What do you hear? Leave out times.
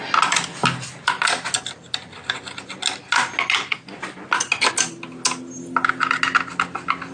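Socket wrench with a long extension clicking and tapping irregularly as it works the bolts of a Renault Kwid's plastic oil sump.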